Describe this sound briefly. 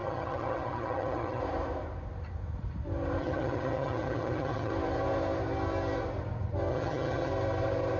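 Horn of a GE ES44AC diesel locomotive, Norfolk Southern 8104, blowing three long blasts as the train approaches.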